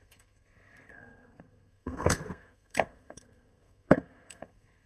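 Metal pliers handled on a wooden workbench: a handful of short knocks and clicks, the loudest a little after two seconds in, with sharper taps around three and four seconds in.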